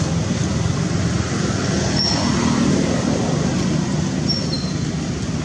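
Steady low rumbling background noise, with a few short high chirps about two seconds in and again past four seconds.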